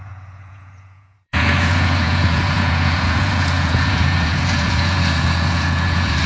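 Tractor pulling a disc mower-conditioner through heavy hay: a loud, steady drone that starts suddenly about one and a half seconds in, after a faint fading hum.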